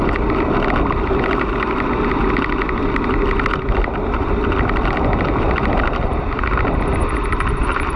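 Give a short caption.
Steady rolling rumble of a bicycle moving at about 12 km/h over a dirt forest track and worn pavement, mixed with wind noise on the action camera's microphone.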